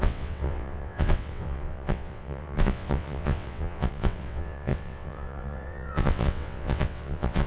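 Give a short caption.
Aerial firework shells bursting.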